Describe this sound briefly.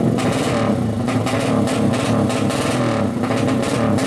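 A 200cc drag-racing motorcycle engine runs loudly and steadily.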